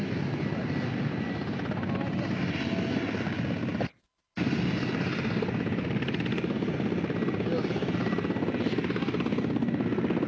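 Steady, loud helicopter rotor and engine noise from nearby recovery helicopters on the landing zone. The sound cuts out completely for about half a second a little over four seconds in, then resumes.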